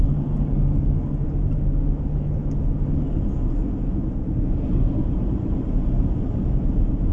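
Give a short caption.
A car driving at steady road speed, heard from inside the cabin: a continuous low engine and tyre rumble, with a few brief low thumps from the road.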